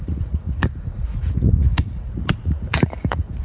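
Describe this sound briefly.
Hatchet chopping a split stick into kindling: sharp, irregular knocks of the blade into wood.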